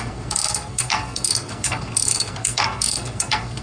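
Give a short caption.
Ratchet socket wrench clicking in short, irregular runs as its pawl skips on the back-swings, loosening and backing out a generator engine's spark plug.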